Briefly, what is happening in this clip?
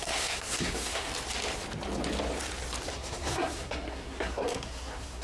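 Sheets of paper rustling and crinkling in many short irregular sounds as they are picked up and handled.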